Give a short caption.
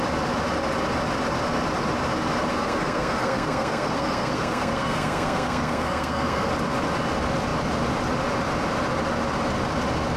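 Steady flight-deck noise of a Boeing 737-400 climbing out: a loud, even rush of airflow with engine drone and a faint steady hum, unchanging throughout.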